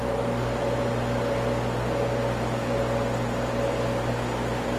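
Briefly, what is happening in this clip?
Steady hum and fan noise of indoor grow-room equipment under the grow-light hoods, unchanging, with several held pitches in the hum.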